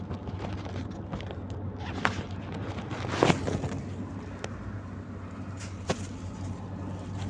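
Steady low drone of a Volgabus-5270.GH city bus's engine heard from inside the cabin, with several sharp knocks and rustles of the camera being handled, the loudest about three and a half seconds in.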